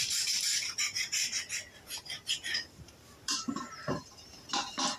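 Wet scrubbing of a black bar with a sponge scrubber in a steel plate of water: rapid rhythmic strokes, about five a second, that thin out and fade after about a second. Near the end come a few sharp clicks, as the bar or scrubber knocks on the steel plate.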